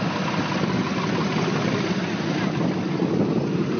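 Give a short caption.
Engine of an early vintage racing car running steadily at idle.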